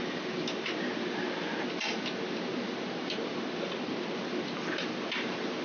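A few scattered light clicks and taps from hands working small parts at a small engine's carburetor and throttle linkage, the sharpest about two seconds in, over a steady background hum.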